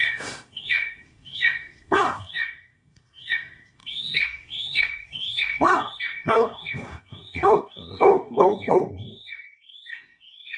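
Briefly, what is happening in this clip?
Recorded dog sounds playing through a laptop speaker: separate barks and high whining, yelping calls with abrupt silent gaps between them.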